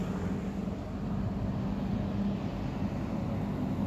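Scania K-series double-decker coach engine running steadily as the bus drives past, a low, even hum over road noise.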